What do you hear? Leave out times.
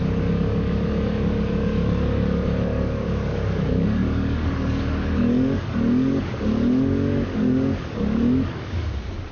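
ATV engine revving up and down over and over as the quad ploughs through a deep mud hole, with bursts of quick throttle blips and a stretch of steady high revs, over the churn of muddy water around it.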